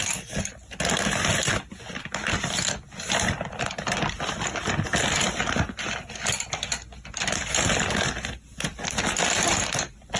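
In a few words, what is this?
pencil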